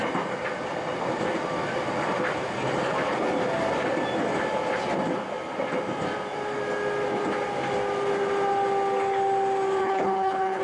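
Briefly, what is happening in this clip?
Electric train heard from inside the carriage.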